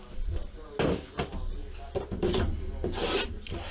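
Cardboard trading-card boxes handled on a table: two knocks as a box is set down, the second the loudest, then cardboard rubbing and scraping as the boxes are slid and moved.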